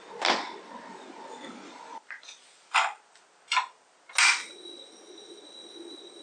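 Batter being stirred in a dish, with one sharp knock of the spoon against it. Then a portable butane stove's ignition knob clicks a few times, a loud sharp igniter click about four seconds in lights the burner, and the gas flame hisses steadily with a faint high whine.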